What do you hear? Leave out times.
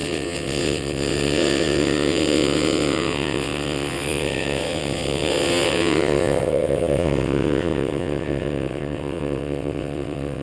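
ATV engine revving up and down with the throttle while riding a dirt trail.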